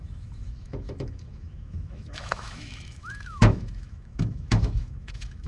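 Thumps and knocks on a fishing boat's deck as the anglers move about while reeling in a fish: a few sharp clicks early on, a short hiss around the middle, then several strong knocks in the second half.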